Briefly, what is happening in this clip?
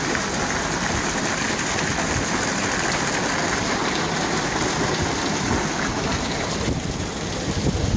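Heavy rain falling steadily, with a few low rumbles.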